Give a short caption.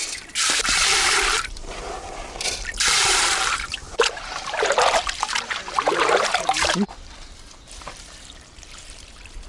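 Basmati rice poured into a steel pot of water.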